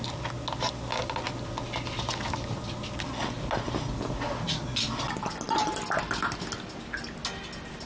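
Thick tteokbokki sauce squeezed from a plastic packet onto a bowl of rice cakes: soft wet squishes and drips. Scattered light clicks and taps, the sharpest about four and six seconds in.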